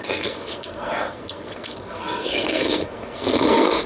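A man chewing and slurping noodles, with a few faint short clicks early on; two longer slurps follow, the second and loudest about three and a half seconds in.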